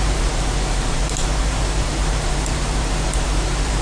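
Computer mouse clicks: a quick double click about a third of the way in, then two faint single clicks, over a low steady hum.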